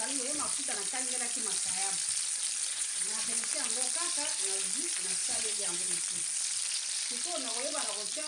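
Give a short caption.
Sliced onion rings sizzling steadily in hot oil in a stainless steel frying pan, stirred and turned with a silicone spoon.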